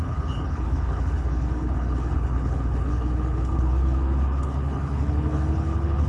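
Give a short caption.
Shimabara Railway diesel railcar pulling away from a stop and accelerating, heard from inside the car.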